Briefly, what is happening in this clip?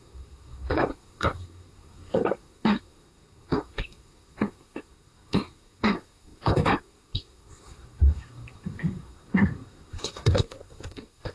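Typing on a computer keyboard: faint, irregular key clicks in short runs with pauses between them.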